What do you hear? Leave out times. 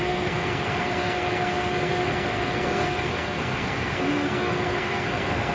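Tomato-onion gravy cooking in a steel wok on a gas stove: a steady soft hiss, with a faint even hum underneath.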